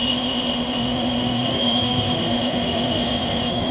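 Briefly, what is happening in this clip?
A Ford F-450's V8 diesel running a belt-driven hydraulic pump under rising load, with a steady mechanical whine.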